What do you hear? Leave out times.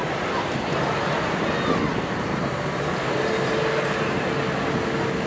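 Modified diesel pulling truck running flat out under load while dragging a sled.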